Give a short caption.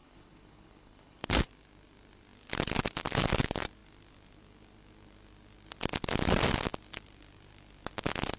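Bursts of hissing static from the FPV video link's receiver audio as the signal breaks up. About six bursts.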